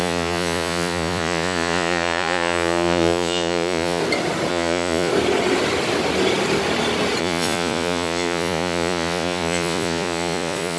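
Street traffic hum, with one vehicle passing about two to three seconds in, swelling and fading. A few light clinks of a metal spoon against a ceramic plate.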